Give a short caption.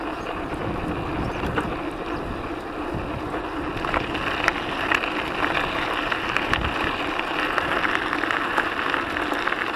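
Mountain bike tyres rolling over a gravel and dirt trail, with wind rushing over the action camera's microphone and the bike rattling and knocking over bumps.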